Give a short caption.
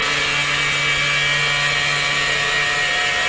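Milwaukee battery-powered power broom running steadily with a constant high whine, its rotating sweeper drum brushing artificial turf to stand the fibres upright.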